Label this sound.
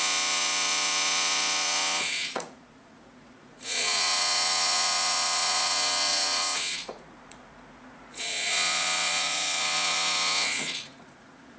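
pneumatic graver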